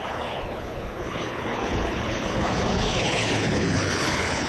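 Propeller aircraft flying over, an even engine noise that grows louder to a peak about three and a half seconds in and then begins to fade.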